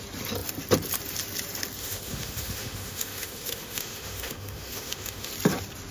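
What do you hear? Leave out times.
Dry shed skin of a pet snake crackling and rustling as fingers peel it away.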